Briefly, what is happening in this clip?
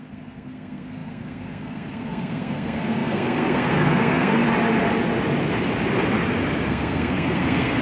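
A container freight train hauled by a class 441 electric locomotive passes.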